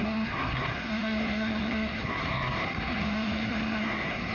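Shallow rocky stream rushing over stones. A faint hum comes and goes, about a second on and a second off, with some light handling noise in between.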